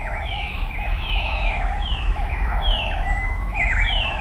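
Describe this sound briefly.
Night wildlife ambience.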